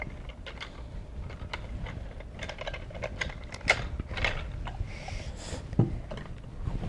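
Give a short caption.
Light clicks and taps of small plastic items being handled: red plastic measuring spoons and a food-colouring bottle with its cap.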